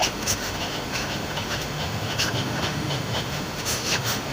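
Pen scratching on paper as a line of text is written by hand: faint, irregular short strokes.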